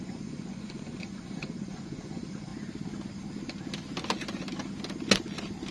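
A small engine running steadily with a fast, even pulse. One sharp click about five seconds in.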